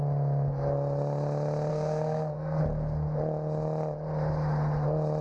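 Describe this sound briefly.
Exhaust note of an F56 Mini Cooper S's turbocharged 2.0-litre four-cylinder through an Invidia Q300 cat-back exhaust in sport mode while driving. Its pitch rises and falls slowly with engine speed, with a few brief drops in level. It is muffled by the waterproof camera case.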